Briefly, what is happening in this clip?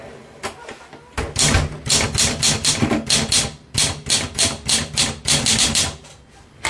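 Olympia SM2 manual portable typewriter being typed on: three runs of quick, sharp key strikes as the typebars hit the platen, one run for each typed line, with short pauses between the lines.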